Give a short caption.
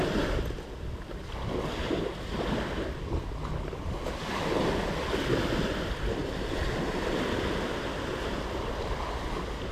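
Small sea waves breaking and washing up a sandy beach, the surf swelling and easing in slow surges.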